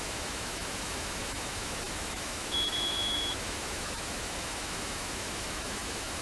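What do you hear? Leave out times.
Steady loud hiss of static.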